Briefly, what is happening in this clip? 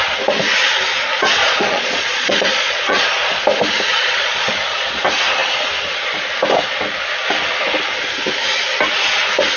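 Beans and maize kernels frying in oil in a metal pot, a steady sizzle, with a metal spoon stirring and scraping and clicking irregularly against the pot.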